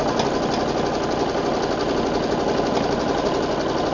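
Baby Lock Visionary embroidery machine stitching through velvet at a steady pace, its needle running at about a dozen stitches a second.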